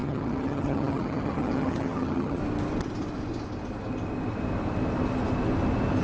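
Alexander Dennis Enviro200 MMC single-deck bus on the move, heard from inside the cabin: steady engine and road noise with a constant low hum.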